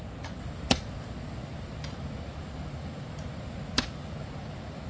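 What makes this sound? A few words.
clicks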